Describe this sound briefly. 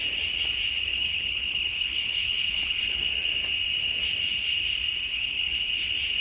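Night insects such as crickets trilling in a continuous chorus, a high steady whine at one pitch that never breaks.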